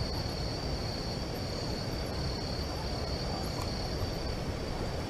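Night insect, a cricket-like trill, giving a steady high-pitched call that starts just after the beginning and holds unbroken, over a faint low background rumble.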